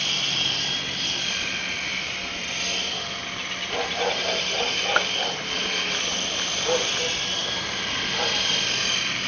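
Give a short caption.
Small electric RC toy helicopter flying, its motor and rotors giving a thin high whine that swells and fades as it moves about.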